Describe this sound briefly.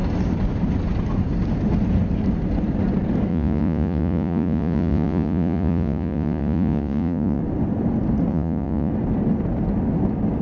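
Jet airliner cabin noise as the plane speeds along the runway: a loud, steady low rumble of engines and wheels on the tarmac.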